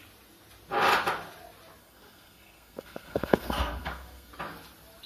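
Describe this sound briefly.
Handling noise from the camera being moved.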